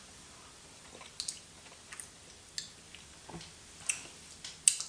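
A person chewing a mouthful of mashed potato and broccoli stew, with small wet mouth sounds and a few sharp clicks of knife and fork on the plate, the loudest near the end.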